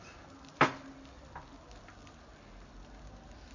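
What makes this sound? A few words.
seasoning shaker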